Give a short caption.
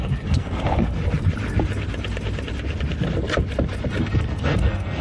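A car dust mop rubbing and brushing over a plastic dashboard close to the microphone, with scattered knocks and taps as it moves.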